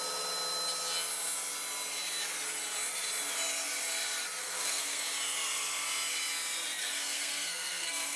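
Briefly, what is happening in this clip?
Table saw started up and run while cutting an old 2x12 board to remove a knot.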